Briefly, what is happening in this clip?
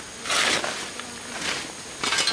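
Long-handled shovel digging into soil that is half stone: irregular crunching scrapes and knocks of the blade, with a few sharper strikes.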